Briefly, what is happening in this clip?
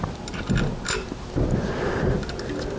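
Irregular light metallic clicks and taps of small fuel-line fittings, bolts and washers being handled and fitted by hand onto a diesel engine.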